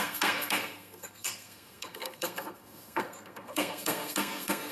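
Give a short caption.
Hammer tapping a brass punch to drive a tight-fitting steel pivot pin into a 1965 VW Beetle pedal cluster.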